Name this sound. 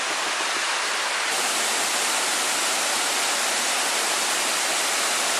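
stream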